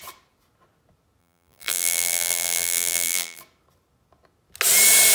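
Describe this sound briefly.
Cordless drill boring starter holes for a scroll-saw blade through stacked quarter-inch birch plywood.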